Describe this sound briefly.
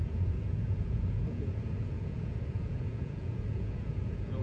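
Steady low rumble of a moving car heard from inside the cabin: road and engine noise while driving. Brief faint voices come through a couple of times.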